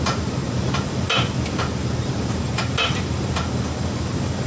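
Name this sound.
wood fire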